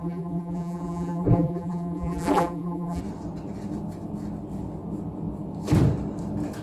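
Two sharp handling knocks about a second apart near the start, then a squish about six seconds in as a sponge is pressed down onto a soap-covered sponge in a plastic tub, over a steady low hum.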